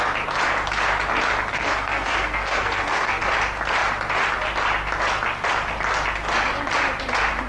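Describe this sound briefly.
Audience applauding in a hall.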